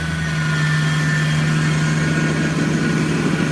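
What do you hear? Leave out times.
Kubota BX23S compact tractor's three-cylinder diesel running steadily while driving its front-mounted snowblower through snow; the engine and blower noise swell and ease as the tractor works back and forth.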